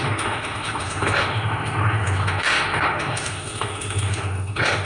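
Samosas frying in hot oil in a kadhai, a steady sizzle, with sharp clinks of a metal spoon against the kadhai and plate as they are lifted out; the loudest clink comes about two and a half seconds in.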